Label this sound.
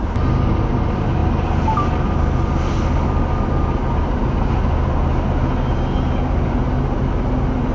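freight train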